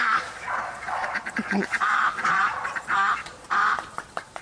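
A flock of Indian Runner ducks quacking loudly, in short calls that come mostly in pairs, about six in all.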